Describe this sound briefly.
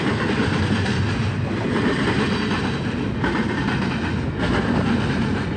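Double-stack intermodal container train's well cars rolling past: a loud, steady rumble of steel wheels on rail, with repeated clickety-clack as the wheel sets cross rail joints.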